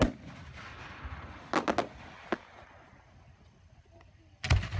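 Aerial firework shells bursting: a loud boom, then three quick sharp reports close together about a second and a half later and a single crack after them, then another big boom near the end. Each bang trails off in a fading rumble.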